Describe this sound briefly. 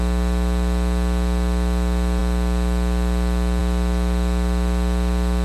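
Steady electrical mains hum with a buzzy row of even overtones, unchanging in pitch and level, standing in place of any voice.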